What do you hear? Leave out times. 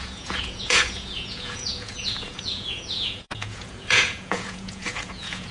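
Chopsticks stirring raw goat meat in a plastic bowl to work in a spice marinade.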